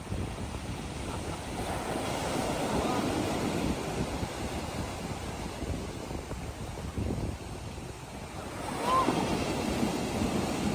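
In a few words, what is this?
ocean waves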